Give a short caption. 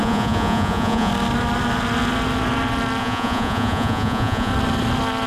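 Drone's electric motors and propellers, heard from its own onboard camera.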